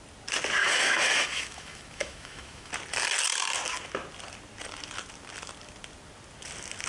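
Plastic cling wrap pulled from its box in noisy bursts, the loudest about three seconds in, then crinkled as it is pressed down over a glass bowl near the end.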